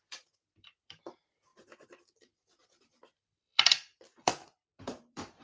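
Soft scratchy rubbing as a small clear stamp on its acrylic block is wiped clean, then a few sharp clicks and taps about three and a half to four and a half seconds in as the block is handled on the desk.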